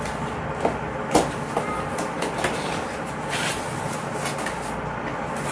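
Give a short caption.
Packing paper and tissue paper rustling and crumpling as cardboard helmet boxes are handled, with a few short sharp knocks as the boxes are moved, over a steady low hum.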